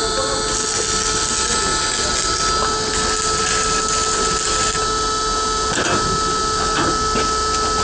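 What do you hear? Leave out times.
Stick arc welding on a steel hinge pin.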